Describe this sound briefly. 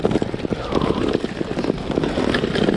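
Road bike rattling and jolting continuously over cobblestones, the frame and bars shaking hard on the pavé, with wind buffeting the microphone.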